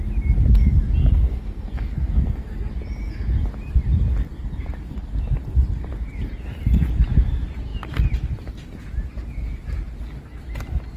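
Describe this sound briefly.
Footsteps on a paved path as the walker moves along, with small birds chirping.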